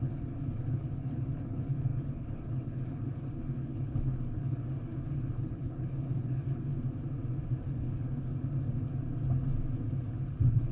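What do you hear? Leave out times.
Steady low rumble of a car's tyres and engine at motorway speed, heard inside the cabin.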